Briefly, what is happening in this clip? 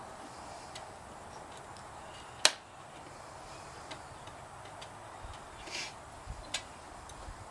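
Small screwdriver clicking against the metal rim of a VW Beetle speedometer as its lip is pried up, with scattered sharp clicks.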